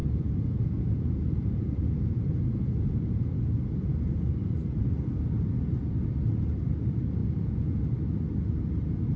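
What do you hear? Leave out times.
Steady low rumble inside the cabin of a Boeing 737-800 in its climb after takeoff: CFM56-7B engine and airflow noise heard at a window seat beside the wing.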